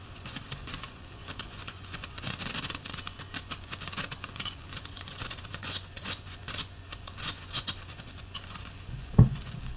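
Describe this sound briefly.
Rapid, irregular scraping and scratching of a trowel and putty knife spreading and scraping thinset mortar on Kerdi-board around a shower niche, sped up with the time-lapse.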